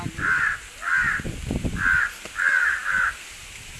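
A crow cawing repeatedly: about six short, harsh caws at uneven intervals, over a low rumbling noise that is loudest about halfway through.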